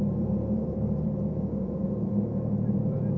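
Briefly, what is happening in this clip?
Ship's engine running steadily on deck, a low, even drone.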